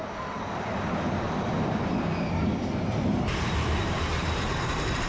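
Big Thunder Mountain Railroad mine-train roller coaster running along its track: a steady, loud rumble of wheels on rail mixed with rushing air. The sound grows brighter about three and a half seconds in as the train picks up.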